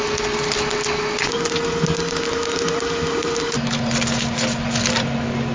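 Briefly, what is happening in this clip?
Scissors snipping a thin piece of oak veneer, with the patch being handled: a scatter of short sharp clicks.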